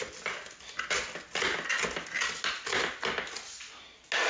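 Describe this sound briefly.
Chef's knife chopping green onions directly on a tile countertop: a run of quick, uneven chops, each a sharp knock of the blade on the hard surface.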